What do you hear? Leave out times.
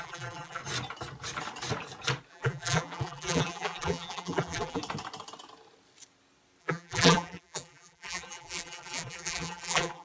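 Hand-held blade shaving curls off a wooden mallet handle clamped in a bench vise: a few knocks of handling.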